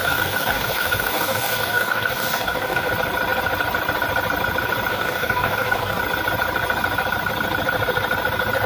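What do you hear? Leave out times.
Toyota Fortuner VRZ diesel engine running at idle with a steady, rough whirring noise from the alternator area, which the mechanic says is usually the alternator.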